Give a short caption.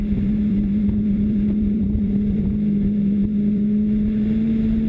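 2005 Honda CBR600RR inline-four sport bike engine running hard at a steady high pitch over wind rush, heard from on board.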